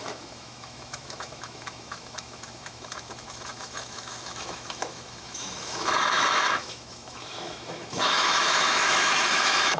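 A/C flush gun on shop compressed air, blasting flush solvent and air through an A/C system component: two hissing blasts, a short one about five and a half seconds in and a longer one of nearly two seconds near the end. Before them there is light, scattered clicking and rattling.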